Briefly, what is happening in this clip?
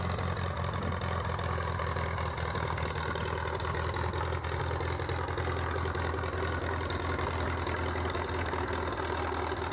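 Farmall M tractor's International 4.1L four-cylinder gasoline engine idling steadily at an even speed.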